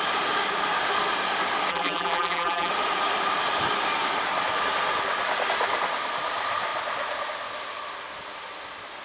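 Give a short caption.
ICE high-speed electric train running past.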